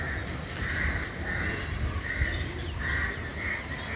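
Birds calling outdoors: a series of short calls repeating about twice a second.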